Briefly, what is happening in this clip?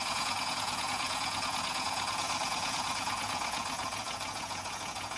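Jensen 20G model steam engine running on live steam, with a fast, even chuffing and steam hiss from its exhaust through a chuff enhancer and condensate pot.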